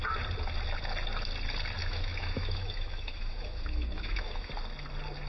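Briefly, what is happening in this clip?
Water from a plastic watering can's sprinkler rose pattering faintly onto ferns and soil, over a low rumble.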